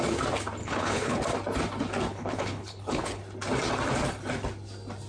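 Rustling and rummaging through gift-wrapping supplies such as paper and ribbons, in irregular bursts that thin out near the end.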